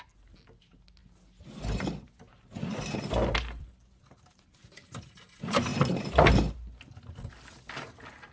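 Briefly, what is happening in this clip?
Metal chain rattling and clanking in several separate bursts.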